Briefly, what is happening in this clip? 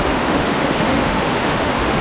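Heavy rain pouring down steadily on open umbrellas.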